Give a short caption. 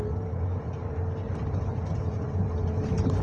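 John Deere 1910G forwarder heard from inside its cab: the diesel engine running steadily under a constant whine, with a few sharp knocks from the work.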